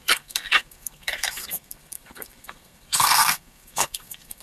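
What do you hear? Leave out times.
Eating sounds at a table.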